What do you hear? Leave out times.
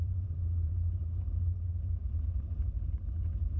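Cessna 172's piston engine and propeller heard from inside the cabin, a loud, steady low drone while the aircraft rolls along the ground.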